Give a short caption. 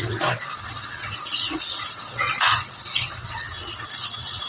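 Dried shrimp frying in hot oil: a steady high sizzle.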